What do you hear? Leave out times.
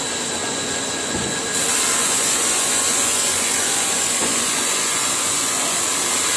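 Steady whirring and hissing from running machinery.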